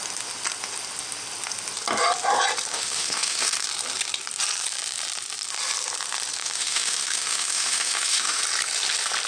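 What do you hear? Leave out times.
Frying in oil in a nonstick pan: first scattered sharp clicks and knocks.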